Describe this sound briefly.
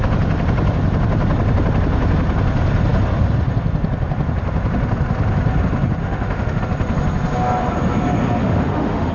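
Boeing CH-47F Chinook tandem-rotor helicopter running on the ground: the rapid beat of its two rotors, with the steady high whine of its twin turboshaft engines.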